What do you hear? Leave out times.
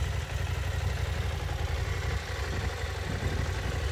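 KTM 790 Adventure R's parallel-twin engine idling steadily.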